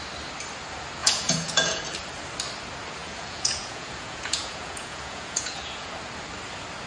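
Light clinks of tableware: three quick clinks close together about one and a half seconds in, then single faint ticks about a second apart.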